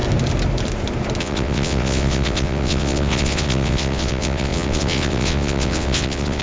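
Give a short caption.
Car driving with the windows up: a steady low rumble of engine and road noise, with many raindrops tapping on the body and glass.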